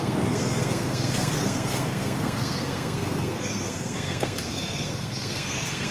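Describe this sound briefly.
Outdoor tree-canopy ambience: small birds chirping repeatedly in short high notes over a steady low hum.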